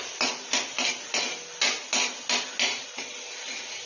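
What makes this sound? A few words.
spoon stirring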